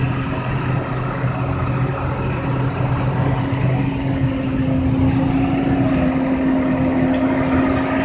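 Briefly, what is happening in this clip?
Hino 500 FM260TI truck's six-cylinder diesel engine running steadily under way, heard inside the cab.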